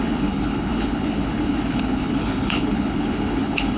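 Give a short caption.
Small red-handled thread snips cutting white yarn.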